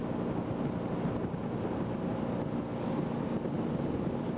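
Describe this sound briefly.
Jet boat engine running steadily at speed, heard from aboard, with wind buffeting the microphone and water rushing past the hull.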